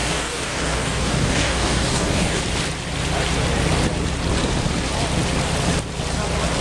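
Sea water churning and splashing alongside a moving boat's hull over the steady low drone of the boat's engine, with wind noise on the microphone.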